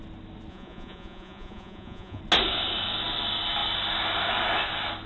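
Grundig Yacht Boy 450 world-band radio being tuned between stations: a low hiss at first, a sharp click about two and a half seconds in, then louder noisy static with faint steady whistles that drops away near the end.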